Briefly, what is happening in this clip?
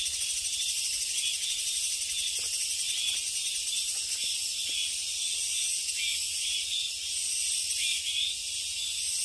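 A dense chorus of summer insects: continuous high-pitched shrilling in several layered pitches, with a fine, fast pulsing.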